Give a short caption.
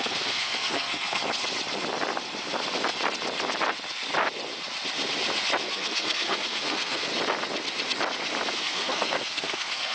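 UH-60 Black Hawk helicopter running on the ground with its rotors turning: loud, steady turbine and rotor noise with a thin high whine over it.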